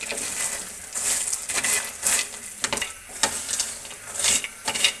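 Mixed nuts (cashews, almonds, walnuts, pistachios) stirred with a silicone spatula in a metal pan as they roast in a little ghee on low flame: irregular scraping and rattling strokes. The nuts are at the end of roasting, just turning crunchy.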